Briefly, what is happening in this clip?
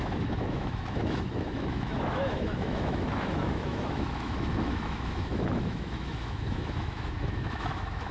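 Motorcycle engine running steadily at low speed while riding over a rough gravel dirt road.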